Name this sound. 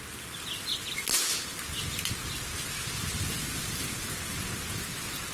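air pistol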